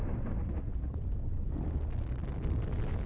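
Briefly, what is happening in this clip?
Erupting volcano: a steady, loud low rumble with a rushing hiss and scattered crackles.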